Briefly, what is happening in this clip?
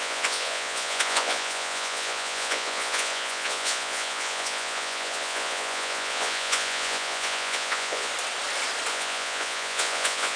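Steady rain: an even hiss with many separate drop hits scattered through it.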